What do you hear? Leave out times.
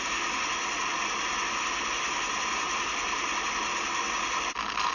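Bell UH-1D Huey helicopter running, its rotor giving a fast, steady mechanical chop.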